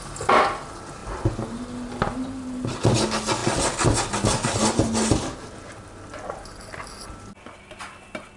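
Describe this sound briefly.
Shrimp, peppers and tomato sauce sizzling in a frying pan after a splash of water.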